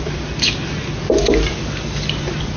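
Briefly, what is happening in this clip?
A taster slurping and swishing a mouthful of red wine: a string of short, wet sucking and squishing sounds.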